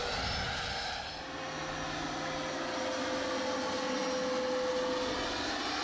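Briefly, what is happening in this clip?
Radio-controlled scale MD 600N helicopter in flight.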